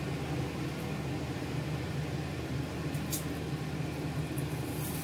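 Steady low mechanical hum, with pancakes sizzling faintly in butter on a non-stick pan; a couple of light scrapes come in the second half as a spatula slides under a pancake.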